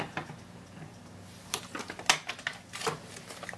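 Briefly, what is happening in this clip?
Light plastic clicks and taps of a clear acrylic stamp block and ink pad being handled on a table.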